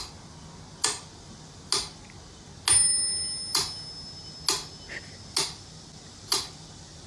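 Mechanical pendulum metronome ticking steadily, a little faster than once a second. About two and a half seconds in, one beat carries the accent bell, which rings on and fades slowly.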